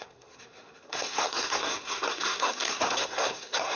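Decor transfer sheets crinkling and scraping as they are handled, a quick irregular run of small rustles that starts about a second in.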